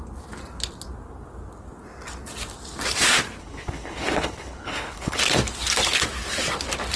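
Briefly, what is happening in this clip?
Packing material being handled and torn open.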